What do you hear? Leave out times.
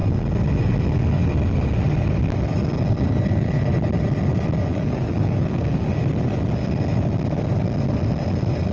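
Helicopter cabin noise in flight: the engine and rotor make a loud, steady, deep rumble, with a faint steady high whine over it.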